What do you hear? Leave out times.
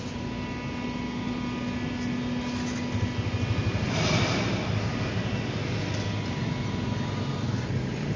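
Road traffic.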